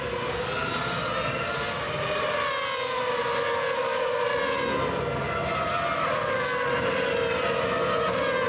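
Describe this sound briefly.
Formula 1 cars' 2.4-litre V8 engines running at high revs on track, several at once, their pitch rising and falling as they accelerate, shift and brake through the corners.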